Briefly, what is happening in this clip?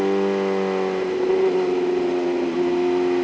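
BMW S1000RR's inline-four engine and exhaust, revving up and down again and again through the curves.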